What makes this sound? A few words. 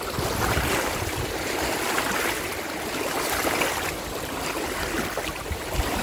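water waves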